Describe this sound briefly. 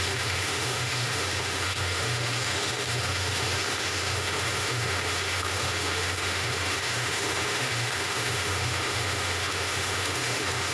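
Battered tofu pieces sizzling in hot cooking oil in a frying pan.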